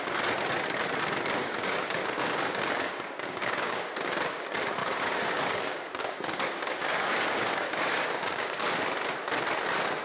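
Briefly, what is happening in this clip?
Firecrackers in a burning Ravana effigy going off in a loud, dense, unbroken crackle.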